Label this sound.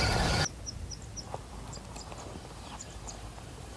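outdoor ambience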